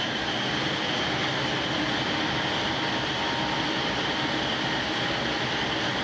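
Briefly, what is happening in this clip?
Interior noise of a KiHa 47 diesel railcar: the steady running din of the cabin.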